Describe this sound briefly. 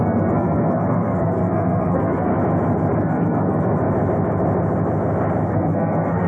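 Diesel railway locomotive engines running under way as a train moves along, a steady low engine rumble with no break.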